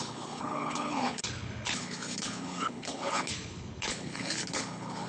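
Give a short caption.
A fingerboard doing tricks on a stone countertop and a box ledge: many sharp, irregular clicks and clacks as the deck is popped, caught and landed, with its small wheels rolling on the stone between them.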